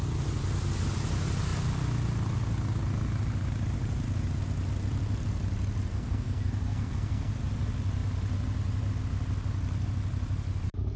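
ATV engines running steadily while the quads splash through a shallow river, wheels throwing water, with a rushing hiss over the engine note. The hiss drops away abruptly near the end and the engine sound carries on.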